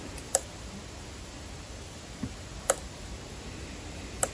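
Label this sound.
lock pick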